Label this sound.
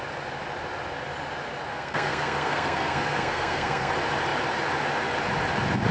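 diesel railcar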